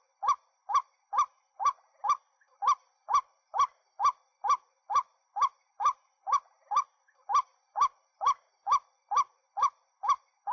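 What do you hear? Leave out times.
White-breasted waterhen calling.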